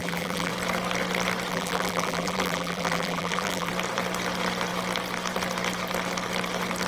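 Oscillating pump humming steadily as it drives water in pulses 60 times a second, with the hiss and crackling splashes of the water jet.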